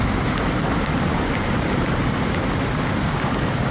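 Many small fountain jets spouting from a long terraced wall and splashing into a stone channel: a steady, even splashing hiss, with a few faint ticks.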